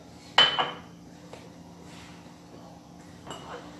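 A china teacup set down on a stone countertop with one sharp clink about half a second in. Then a spoon mixes flour into batter in a plastic bowl with soft scraping and a few light knocks near the end.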